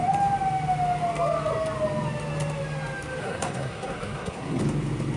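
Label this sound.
siren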